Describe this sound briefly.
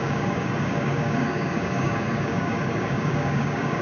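Steady low hum with an even hiss, unchanging and with no distinct clicks or knocks.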